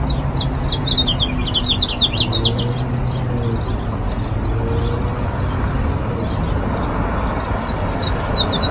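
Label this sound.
songbird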